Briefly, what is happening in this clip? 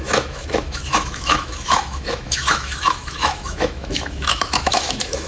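A person biting into and chewing a slab of frozen crushed ice, a rapid, continuous run of sharp crunches close to the microphone.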